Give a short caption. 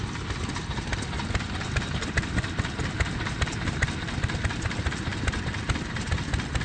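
Yoshida Type D 2.5 hp single-cylinder kerosene stationary engine running steadily with a rapid, even exhaust beat while belt-driving a straw rope making machine.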